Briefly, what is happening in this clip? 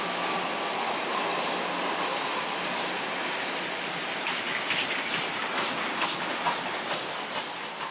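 Trains passing close by: a suburban electric train on the near track passes the steam train, with wheels clattering over rail joints.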